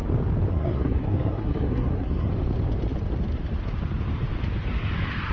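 Wind rushing over the microphone and a steady low road rumble as a small-wheeled trailer is towed fast over asphalt. Near the end a hiss of water spray builds as its wheels run into standing floodwater.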